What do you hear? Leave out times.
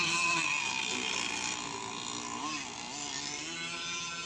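Radio-controlled racing boats running flat out, a high-revving engine whine that falls and rises in pitch as they throttle and pass.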